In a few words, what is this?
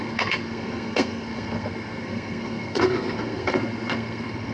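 kitchen utensils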